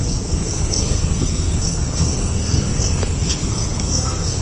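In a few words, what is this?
insect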